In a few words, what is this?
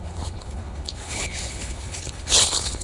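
bird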